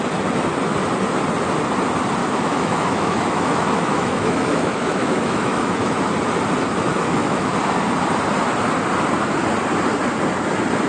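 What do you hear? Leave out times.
Steady, loud rush of muddy floodwater pouring in a torrent down a street.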